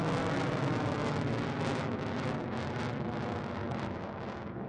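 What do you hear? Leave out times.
Lockheed Martin F-22 Raptor's twin Pratt & Whitney F119 turbofans roaring in full afterburner as the jet climbs away, with a ragged crackle. The roar slowly fades as it gains height.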